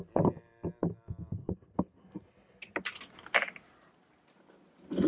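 Rapid clicks and knocks of a handheld camera and its mount being handled and repositioned, with a brief metallic ring about half a second in and a short rustle about three seconds in.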